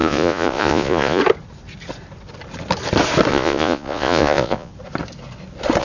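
Cardboard brake pad box and its paper insert being handled and rummaged through, rustling and scraping in irregular bursts with short pauses.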